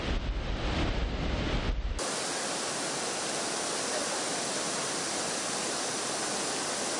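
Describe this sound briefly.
Düden Waterfall's heavy flow pouring over the cliff: a loud, steady rush of falling water, the falls swollen and muddy after heavy rain.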